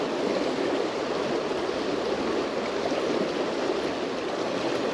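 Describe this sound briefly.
Fast river water rushing over a shallow, rocky run, making a steady, even rushing.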